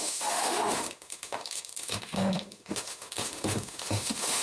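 Clear plastic wrapping being torn and crumpled off a cardboard kit box: irregular crackling and ripping, loudest about a second in and again near the end.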